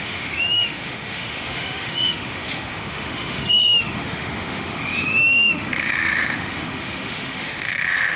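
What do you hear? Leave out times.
Sooty, noddy and fairy terns calling.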